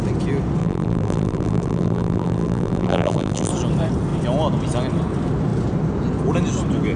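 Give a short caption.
Steady, loud drone of an airliner cabin in flight, with brief voices over it.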